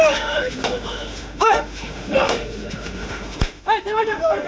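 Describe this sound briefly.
Players and spectators at an outdoor kabaddi match calling and chattering, broken by about six sharp slaps spread through it.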